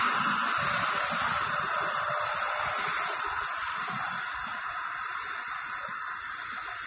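Distant train running along the line: a steady hiss of wheel and rail noise that slowly fades.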